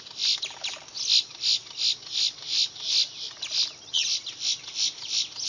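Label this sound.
insect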